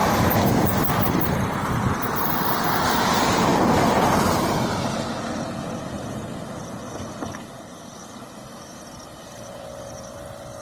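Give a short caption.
Road traffic going by.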